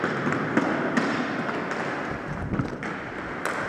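Floor hockey play on a hardwood gym court: scattered sharp clacks and taps of sticks and ball on the floor and running footsteps, over a steady echoing noise of the hall.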